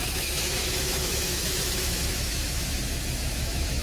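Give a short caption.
Darjeeling Himalayan Railway narrow-gauge steam locomotive under way, with a steady hiss of steam.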